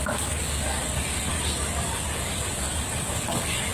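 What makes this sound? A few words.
ambience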